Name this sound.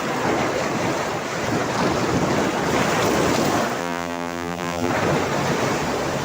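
sea waves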